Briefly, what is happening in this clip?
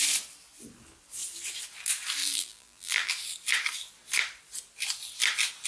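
Bypass pruning shears worked open and shut by hand, the steel blades making an irregular run of sharp snipping clicks and short scraping swishes.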